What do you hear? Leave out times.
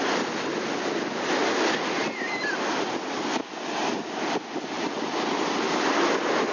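Baltic Sea surf breaking and foaming in the shallows.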